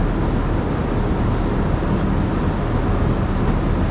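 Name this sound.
ratchet wrench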